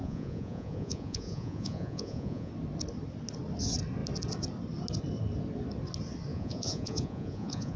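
Light, sharp taps on a smartphone touchscreen, a dozen or so scattered, with a quick run of them about three and a half seconds in, over faint room hiss.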